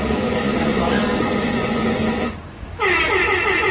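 Women's voices over a steady low hum in a small room; after a short lull about two and a half seconds in, a woman's voice starts singing.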